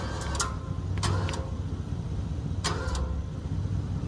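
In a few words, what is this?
hammering wedges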